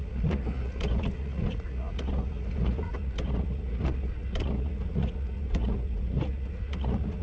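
Raindrops tapping irregularly on a vehicle's glass and roof, a couple of sharp taps a second, over a steady low hum inside the vehicle.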